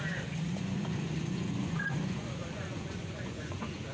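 Outdoor street ambience: people talking in the background and a motor vehicle engine running, with a brief high beep about two seconds in.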